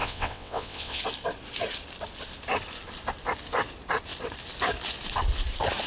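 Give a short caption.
A Pachón Navarro hunting dog pushes through tall dry grass, searching for a wounded quail. The dry stalks give many faint, irregular crackles and rustles, with the dog's panting.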